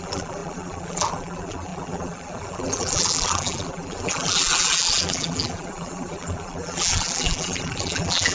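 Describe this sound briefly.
Juice dripping and trickling out of a hand-squeezed muslin straining bag into a glass measuring bowl, coming in several splashing spurts as the bag is wrung, with a few small clicks.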